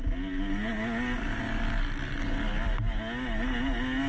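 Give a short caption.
KTM SX150 two-stroke motocross engine racing, its revs rising and falling again and again, over a steady low rumble.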